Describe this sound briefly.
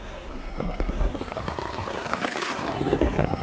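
Steady rain falling, with many small drops hitting close to the microphone.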